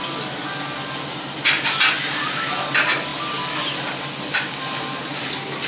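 Food sizzling on a hot teppanyaki iron griddle, a steady frying hiss. A few short, sharp metal spatula scrapes against the plate stand out, about two, three and four and a half seconds in.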